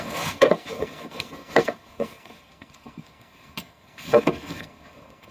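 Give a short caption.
Gear being packed into a backpack by hand.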